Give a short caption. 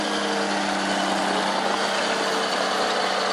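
Small crawler bulldozer's diesel engine running under load as it pushes soil, with a high whine over the engine note.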